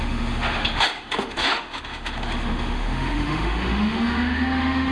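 Peterbilt 320 refuse truck's diesel engine running, with two sharp knocks about a second in. The engine then revs up smoothly and holds at a higher speed, the throttle-up typical of a rear loader running its packer.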